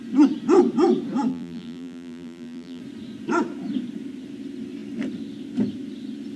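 Dogs barking: a quick run of four barks about half a second in, then scattered single barks, over a steady low hum.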